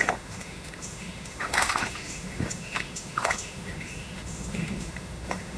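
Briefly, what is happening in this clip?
Small dog splashing and wading in a shallow puddle.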